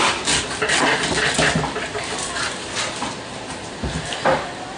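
Knife cutting the rind off a pineapple on a wooden cutting board: a quick run of crunching cuts and blade taps in the first two seconds, then a few more near the end.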